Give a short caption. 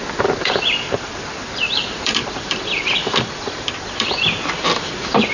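Small birds chirping again and again in the background, over scattered clicks and rustles from a fishing rod and its line being handled and threaded through the guides.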